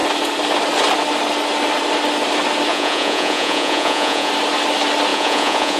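Inside a car driving on a wet road: steady engine hum and tyre hiss. A brief louder sound comes about half a second in.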